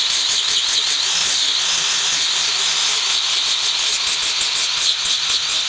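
Steady abrasive sanding rasp that cuts in abruptly just after the start and runs on unbroken.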